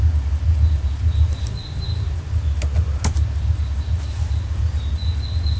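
Steady low hum with a few sharp computer-mouse clicks, the loudest about three seconds in.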